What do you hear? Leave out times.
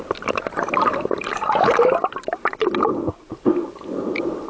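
Muffled underwater gurgling and water movement heard through a waterproof camera housing, with scattered sharp knocks and clicks.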